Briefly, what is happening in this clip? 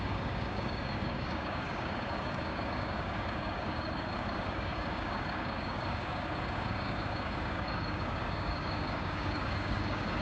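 Heavy diesel truck engine, the Scania P124.420's 12-litre six-cylinder, idling steadily.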